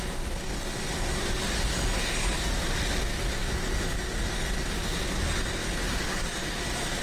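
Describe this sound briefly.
EA-18G Growler's twin General Electric F414 turbofan engines idling on the ground, canopy open: a loud, steady jet noise with a faint high whine.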